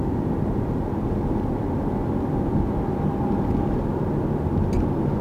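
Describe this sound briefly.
Steady engine and road noise inside the cabin of a car as it drives along.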